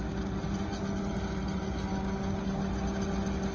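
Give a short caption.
Heavy diesel farm machinery running steadily.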